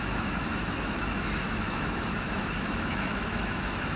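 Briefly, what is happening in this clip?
Steady idling rumble and hum of trains standing at a station platform, a diesel rail motor and an electric train among them, with faint steady high tones over a constant low rumble.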